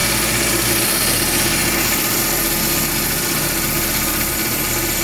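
A tabletop coral band saw running and cutting through the stony skeleton of a Duncan coral, squaring off a fragment's base: a steady whir with a hum. It stops near the end.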